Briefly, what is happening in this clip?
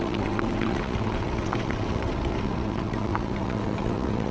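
Motorcycle engine running at riding speed in the rain.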